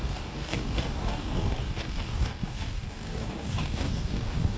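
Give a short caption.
Fantic Integra 180 electric mountain bike rolling downhill over a dirt and rock singletrack: tyres crunching on the trail with scattered clicks and rattles from the bike, under a steady rumble of wind on the action camera's microphone.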